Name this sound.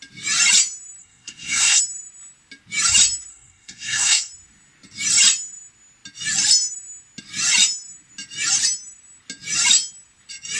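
honing steel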